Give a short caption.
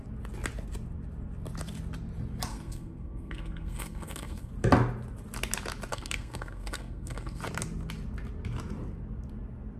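Thin clear plastic bag crinkling and tearing as it is peeled off a small metal fidget coin. The crackling comes in irregular spurts with a few sharp snaps.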